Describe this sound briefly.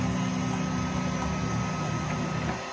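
Low, steady electrical hum with a few steady tones in it.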